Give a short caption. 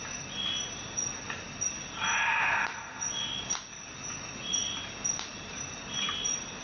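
Leatherman Wave+ multi-tool scissors cutting paracord.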